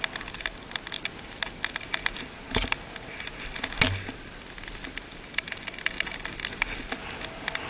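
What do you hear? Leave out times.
Snowboard riding through powder, the board hissing and scraping on the snow in swells as it turns, picked up by a body-mounted action camera.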